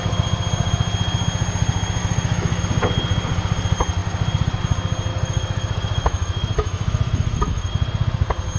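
Toyota Starlet's turbocharged 4E-FTE four-cylinder engine running at a steady speed, a fast even pulsing with a thin high-pitched whine held over it and a few short squeaks now and then.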